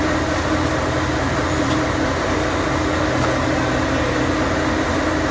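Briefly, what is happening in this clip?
Steady low machine hum, with a few light clicks of brake pads being handled in a cardboard box.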